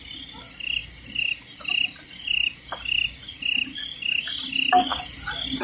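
A cricket chirping steadily, faint, about three short high chirps a second. A sharp knock a little past four and a half seconds in is the loudest sound, with a lighter one about a second later.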